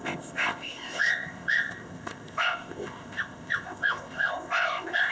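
Tibetan Spaniel yipping and whining in a rapid series of short, high calls that drop in pitch, with several louder, sharper yelps among them.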